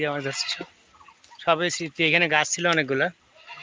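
Goats bleating: a quavering call at the start, then three more in quick succession about two seconds in.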